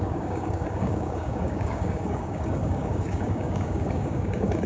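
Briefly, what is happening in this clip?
Steady engine and road noise inside a truck's cab at highway cruising speed, mostly low rumble with a faint steady hum.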